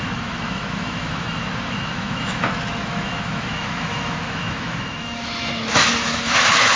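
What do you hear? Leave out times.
Hydraulic demolition excavator with a concrete-crusher jaw working a heap of rubble: cracking concrete and clattering debris over the running diesel engine.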